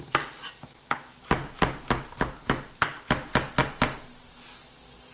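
Chef's knife chopping apple into dice on a plastic cutting board: about a dozen quick knocks of the blade on the board, roughly three a second, stopping about three and a half seconds in.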